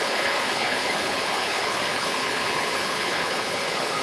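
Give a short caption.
Steady, dense whirring of CNC lathes and machining centres running together.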